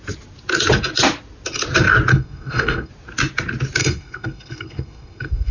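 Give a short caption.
Lock-picking tools clicking and scraping in the keyway and lever pack of a Union 3G220 mortice deadlock, in uneven clusters of small metallic clicks.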